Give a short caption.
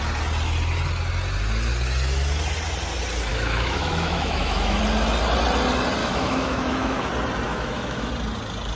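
Heavy diesel trucks loaded with sugarcane, their engines running with a steady low hum.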